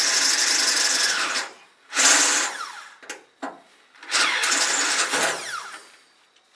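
Cordless drill boring a hole in the stainless steel tank wall for a blind rivet, running steadily for about two and a half seconds and then stopping. Two shorter runs follow, about a second and three seconds later, each falling in pitch as the motor winds down.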